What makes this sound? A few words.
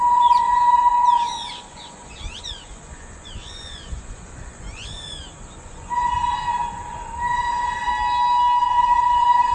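train horn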